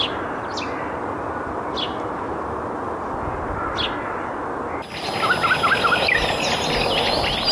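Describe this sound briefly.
Young common rosefinch singing.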